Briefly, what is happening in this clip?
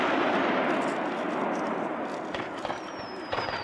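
Fireworks going off.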